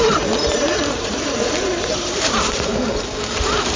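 Scale RC rock crawler's small electric motor and gear train whining steadily as the truck creeps slowly over rock, stopping about three and a half seconds in.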